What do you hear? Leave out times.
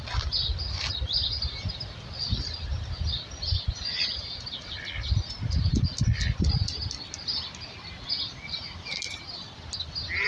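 Small birds chirping and singing faintly in the background, with a few low rumbles.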